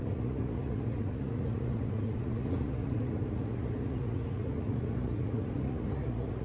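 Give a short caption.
Steady hum and rumble inside an R160 subway car standing with its doors closed, a constant low drone over an even noise.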